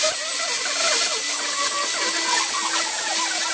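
Makita angle grinder with a flap disc grinding steel: a steady, loud grinding hiss over the motor's whine, which steps up slightly in pitch about halfway through.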